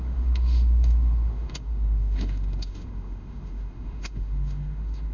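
Low rumble of a vehicle going by outside, heard from inside a parked car, strongest at first and fading after about a second and a half, with a few light clicks and rustles.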